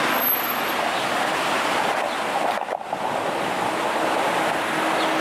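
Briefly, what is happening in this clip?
Steady city street traffic noise: cars passing on the road as a continuous hiss and rumble.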